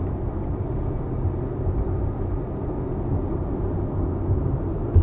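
Interior noise of a 2021 Chevrolet C8 Corvette Stingray cruising at about 58 mph in seventh gear: its mid-mounted 6.2-litre V8 and the road noise make a steady drone, with a brief low thump near the end.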